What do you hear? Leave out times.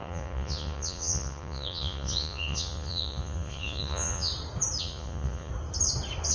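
A small caged songbird singing a long, fast run of high chirps and trills, with only brief pauses.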